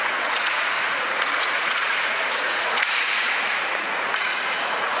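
Ice hockey play: sharp clacks and scrapes of sticks, puck and skates on the ice, several short cracks spread through, over a steady arena din.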